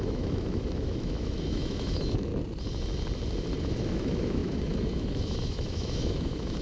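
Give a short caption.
Airflow of a skydiver's descent buffeting a GoPro's microphone: a loud, steady rush of wind noise.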